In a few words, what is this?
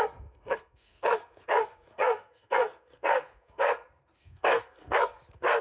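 dog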